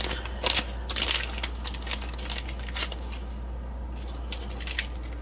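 Thick plastic bag crinkling and rustling as it is handled, in short irregular bursts, over a steady low hum.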